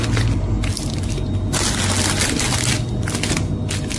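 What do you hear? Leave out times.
Plastic packets crinkling and rustling as they are handled.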